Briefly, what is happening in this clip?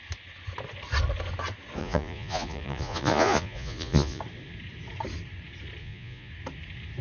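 Handling noise as a small network switch and its Ethernet cables are moved about and pressed against a skirting board.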